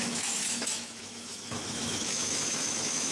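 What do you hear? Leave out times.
Automatic stick-bundling and labeling machine running: a continuous clatter of sticks and metal parts over a steady hum.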